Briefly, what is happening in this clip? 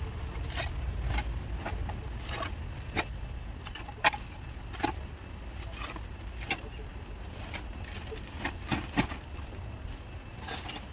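Old roofing debris being gathered by hand and dropped into a plastic trash bag: irregular clatter and crackle of broken roofing pieces and rustling bag plastic, with a few sharper knocks.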